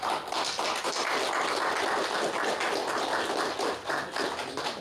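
A small group applauding, with many quick overlapping claps that start abruptly and die away near the end.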